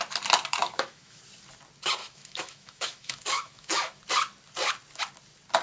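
Rubber stamp being wiped clean on a cloth: a quick flurry of short rubbing strokes, then a run of evenly spaced strokes about two a second.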